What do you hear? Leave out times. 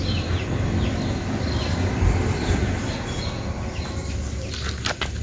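Low rumbling and rustling noise.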